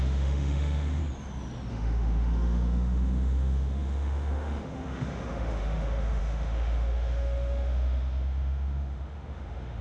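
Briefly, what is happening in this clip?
Road traffic hum.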